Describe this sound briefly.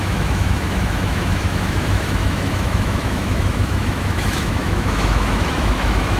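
Steady low rumble and hiss of an underground parking garage's background noise.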